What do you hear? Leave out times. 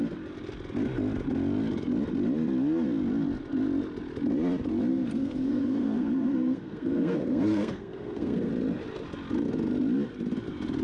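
Enduro dirt-bike engine revving up and down as the throttle is opened and rolled off over and over on a trail, with a couple of sharp knocks.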